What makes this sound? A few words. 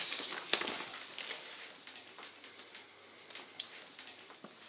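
paper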